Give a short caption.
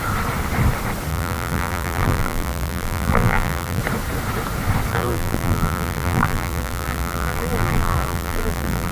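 Wind buffeting the microphone over open sea while a spinning reel is wound in on a popper retrieve, with scattered sharp clicks and knocks.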